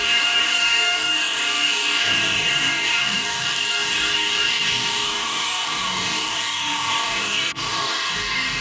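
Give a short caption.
Cordless hair trimmer's small electric motor running at full speed on a new 3.7 V lithium-ion battery, giving a steady high buzz as its blade is run over arm hair.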